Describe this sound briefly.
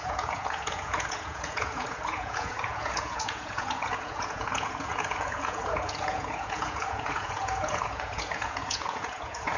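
Light rain: many small drops pattering steadily and irregularly on broad plant leaves and wet ground.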